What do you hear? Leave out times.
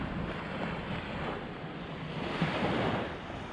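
Waves breaking and washing up on a beach shore, in two surges.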